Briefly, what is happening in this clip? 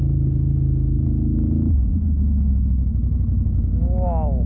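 ATV engine running hard across rough, muddy ground, its pitch rising and falling with the throttle.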